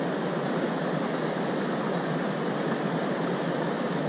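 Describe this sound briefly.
Shallow river water running over stones: a steady rush of flowing water.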